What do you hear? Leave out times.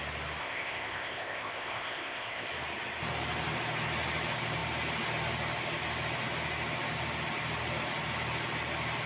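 A homemade sawmill's engine running steadily.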